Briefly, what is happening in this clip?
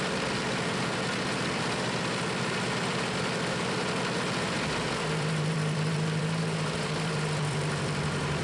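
1962 Ford 801 Powermaster tractor's four-cylinder engine running, first at a steady idle.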